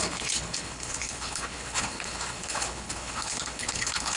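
Light, scattered plastic clicks and taps from hands handling a Brother colour laser printer's pulled-out drum-unit drawer and its orange packing pieces, with a quicker run of clicks near the end.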